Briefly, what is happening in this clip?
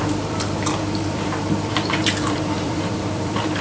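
A person chewing a bite of roast lamb: faint, scattered wet mouth clicks and smacks over a steady low hum.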